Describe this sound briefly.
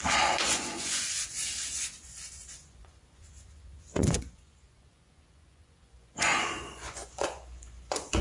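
Hands-on work under a car around a just-removed CV axle.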